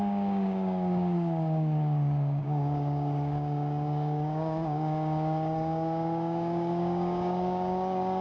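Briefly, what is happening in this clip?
Mini race car's engine heard from inside the cabin under hard acceleration on track. Its pitch climbs through the gears.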